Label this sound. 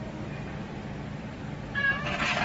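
cat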